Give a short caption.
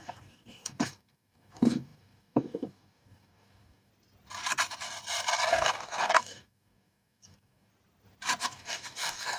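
Coffee being made with a vacuum flask: the flask cap is unscrewed, and the cap, cups and spoon give scattered clicks and clinks.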